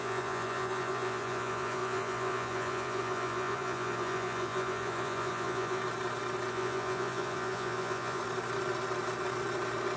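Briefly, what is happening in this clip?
Vevor benchtop mini lathe running, its motor and spindle humming steadily as the chuck turns a small bar workpiece.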